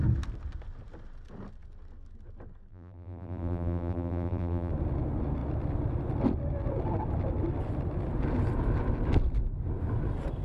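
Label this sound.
car crash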